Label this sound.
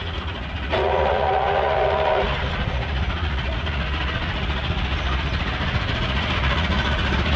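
steam locomotive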